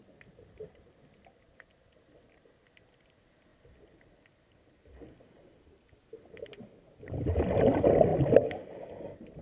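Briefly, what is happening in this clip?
A diver's exhaled breath bubbling out of the regulator, picked up underwater.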